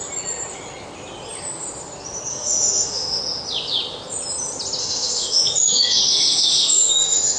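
Outdoor nature ambience: birds chirping and singing over a faint steady hiss, the calls coming as quick runs of short, high notes that grow busier from about two seconds in.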